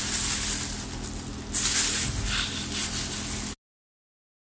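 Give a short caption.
Thin plastic disposable glove crinkling and rustling in irregular bursts as a gloved hand squeezes portions of raw çiğ köfte paste.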